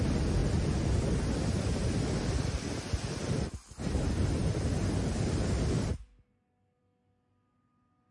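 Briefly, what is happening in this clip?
Compressed air blasting out of a 750-litre air receiver through an opened release valve, venting the tank down from about 10 bar.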